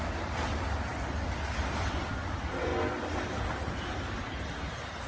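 Double-stack intermodal container train rolling past, its well cars making a steady rumble and rattle on the rails that slowly fades. A short, faint horn note sounds about two and a half seconds in.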